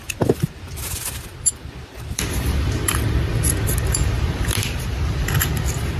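Light, sharp clicks and taps of a marker pen and small metal parts handled on a Quadrajet carburetor's aluminium base plate, a double click near the end, over a low steady rumble; the sound cuts off suddenly just before the end.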